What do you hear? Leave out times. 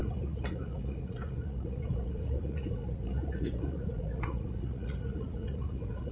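Harbour water lapping and slapping against the shore, with irregular small splashes and drips over a steady low rumble.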